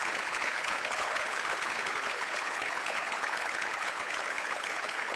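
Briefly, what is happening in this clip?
Concert-hall audience applauding, loud and steady.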